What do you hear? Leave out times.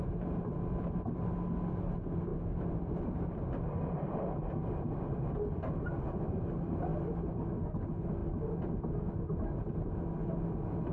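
On-board running sound of a JR 211 series electric train in its MT61-motored car, moving at a constant speed. The steady motor and gear hum keeps one pitch over the rumble of wheels on rail.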